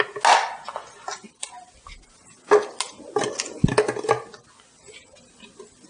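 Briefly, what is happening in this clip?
Plastic clicks and knocks as the lid and jar of a Vidia BL-001 vacuum blender are opened and handled, in short irregular clusters.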